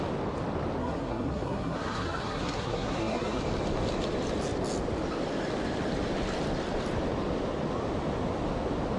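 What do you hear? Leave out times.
Surf washing onto a beach, mixed with steady wind buffeting the microphone.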